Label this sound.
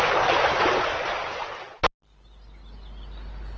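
rain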